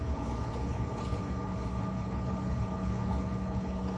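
Cabin noise aboard a Bombardier CRJ1000 jet taxiing on the ground: the rear-mounted turbofan engines running at idle, a low rumble under steady whining tones.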